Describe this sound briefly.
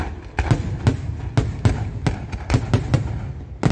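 Fireworks display.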